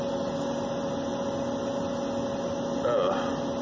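Steady electrical hum with a constant mid-pitched tone, and one brief voice-like sound about three seconds in.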